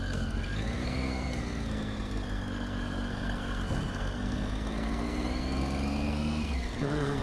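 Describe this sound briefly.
Triumph Tiger 800's three-cylinder engine pulling in first gear up a steep hairpin climb.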